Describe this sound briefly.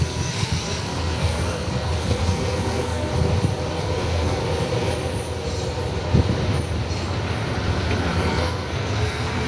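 CSX freight train's insulated boxcars rolling past, steel wheels clattering over the rail joints with a thin high squeal from the wheels, at a steady level.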